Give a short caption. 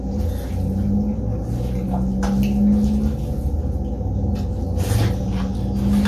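Two people eating noodles close to the microphone: slurping and wet chewing smacks, with light clicks of a fork against a bowl, over a steady low hum.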